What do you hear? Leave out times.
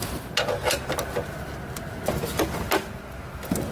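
Half-inch ratcheting wrench clicking as it backs a nut off a frame bolt on a snowblower: a few separate clicks.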